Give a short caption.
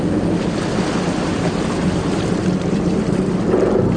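Sportfishing boat's engines running steadily at trolling speed, a low hum, with wind on the microphone and the rush of water along the hull.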